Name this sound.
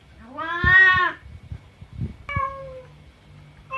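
cat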